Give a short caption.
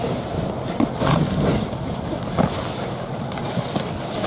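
Outdoor training ambience: scattered thumps and knocks from players working with tackle bags and exercise balls, with faint distant voices.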